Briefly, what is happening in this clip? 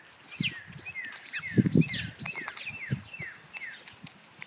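Small songbirds calling, with quick runs of short downward-sliding high notes that come several times.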